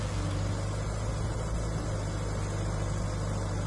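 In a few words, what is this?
diesel engine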